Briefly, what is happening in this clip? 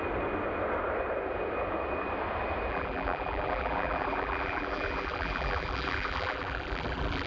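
Embraer E195LR's two GE CF34-10E turbofans at takeoff thrust during the takeoff roll: a steady, loud rush of jet noise with a high fan whine.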